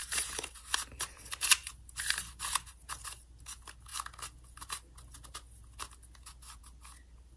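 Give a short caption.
Plastic clicking and clacking of a non-magnetic YuXin Little Magic Square-1 puzzle being turned by hand, in quick runs of turns.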